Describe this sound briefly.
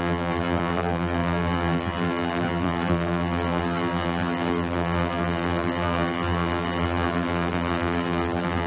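Meitetsu 3100 series electric train car Mo 3212 running at speed, heard from on board.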